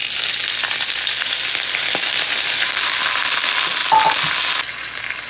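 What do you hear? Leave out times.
Chopped tomato, olives, garlic and baby spinach frying in hot olive oil in a cast-iron skillet.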